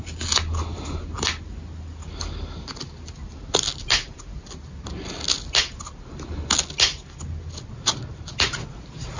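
Scissors snipping through hair wound around a vacuum cleaner's bristle brush roller: about ten short, sharp snips at irregular intervals, some in quick pairs.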